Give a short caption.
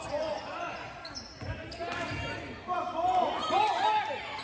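Basketball bouncing on a hardwood gym floor during a game, with spectators and coaches shouting and cheering in an echoing gym.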